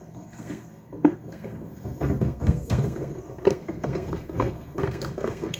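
Small hex driver turning button-head cap screws into the rear light bar mount on an RC truck's plastic body: scattered light clicks, ticks and scraping of tool, screws and body.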